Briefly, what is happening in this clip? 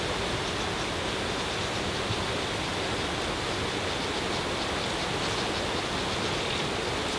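Steady outdoor rushing hiss, like moving air or distant running water, with a few soft low knocks.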